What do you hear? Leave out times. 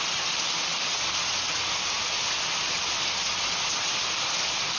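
Steady rain falling: an even hiss with scattered ticks of drops.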